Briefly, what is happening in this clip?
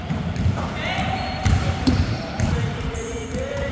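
Basketballs bouncing on a hardwood gym floor in a pickup game, with many short thuds throughout, high sneaker squeaks, and players' voices.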